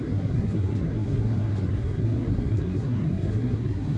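Steady low rumble of a jet airliner's engines and airflow, heard inside the passenger cabin in flight.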